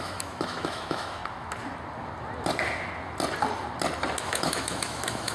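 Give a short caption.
Paintball markers firing across a field: sharp pops in quick bursts, several shots close together in each, with short lulls between.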